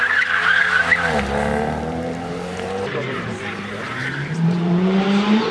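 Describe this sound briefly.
A rally car driven hard through tight turns. The engine revs rise and fall again and again as the driver lifts off and gets back on the throttle. The tyres squeal in slides several times.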